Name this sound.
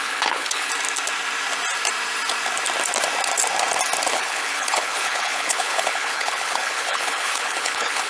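hammer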